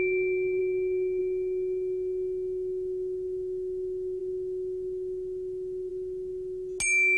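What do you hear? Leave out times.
Soundtrack of one steady, pure held tone that runs on throughout.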